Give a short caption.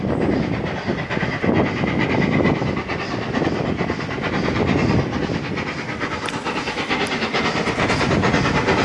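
Steam locomotive No. 461, a 1922 Beyer, Peacock engine, approaching while hauling a train of carriages. The engine working and the train running on the rails make a continuous rumble.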